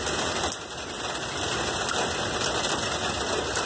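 Heavy rain falling on wet pavement: a steady hiss dotted with many small ticks of drops landing.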